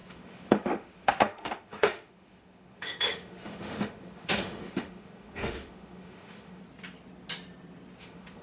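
Kitchen clatter of dishes, utensils and cans being handled on a counter: a quick run of knocks and clinks, a louder knock about four seconds in, then a few lighter taps.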